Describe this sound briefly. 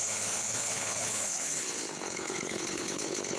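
Two-stroke chainsaw cutting into a pumpkin at full throttle.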